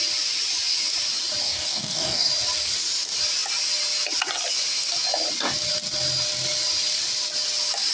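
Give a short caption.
Vacuum cleaner running steadily with a high hiss, drawing chips from a power case trimmer, while a progressive reloading press is cycled stroke by stroke.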